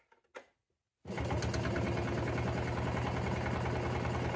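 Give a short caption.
The 1958 NSU Prima D's single-cylinder two-stroke engine being cranked on its starter with the throttle wide open during a wet compression test, with two-stroke oil squirted into the cylinder.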